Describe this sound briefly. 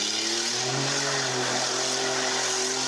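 SUV engine revving hard under full throttle.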